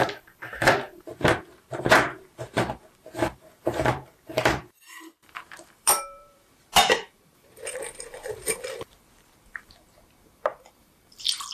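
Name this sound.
knife chopping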